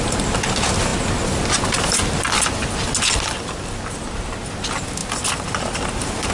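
Kittens batting the ball around a plastic ball-in-track cat toy, with straw rustling under their paws: scattered sharp clicks and rattles, busiest between about one and a half and three and a half seconds in.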